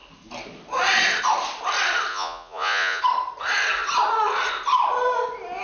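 Newborn baby crying its first cries just after birth: about five short wailing cries in a row, starting about half a second in.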